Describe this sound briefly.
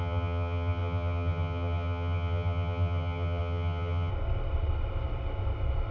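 Cockpit sound of an Aeroprakt A22LS Foxbat's Rotax 912 ULS four-cylinder engine and propeller running steadily on landing approach, easing slightly quieter as power comes back.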